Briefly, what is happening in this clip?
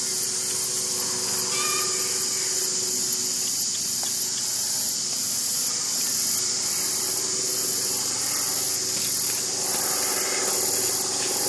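Steady, high-pitched chorus of insects, with a faint regular pulsing on top.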